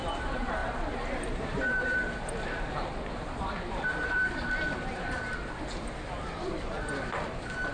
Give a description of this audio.
soundwalk in the Zhongxiao Fuxing Station, Sony PCM D50 + Soundman OKM II